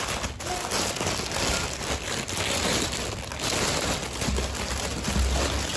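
Clear plastic wrapping crinkling and rustling as it is handled and pulled off a basket, with the loudest crackles about two and a half and three and a half seconds in.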